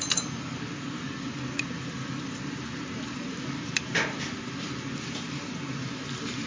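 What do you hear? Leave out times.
Eating-place ambience: a steady low hum with scattered light clinks of chopsticks and dishes.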